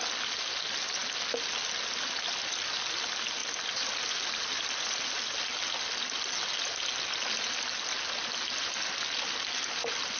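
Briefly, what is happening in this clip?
Cauliflower florets and red bell pepper sizzling in oil in a clay pan: a faint, steady frying hiss.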